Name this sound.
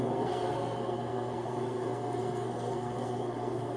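running water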